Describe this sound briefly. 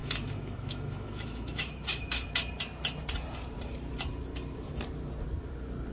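Scattered small metallic clicks and taps from handling the bolt and nut of a steel pipe clamp on a galvanized pipe.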